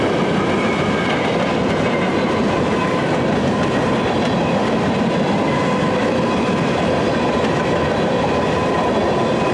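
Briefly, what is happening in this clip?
Covered hopper cars of a freight grain train rolling steadily past, their wheels rumbling and clattering on the rails, with a steady high tone held over the noise throughout.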